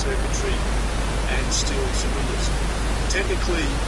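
Steady hiss with a faint voice heard in snatches beneath it.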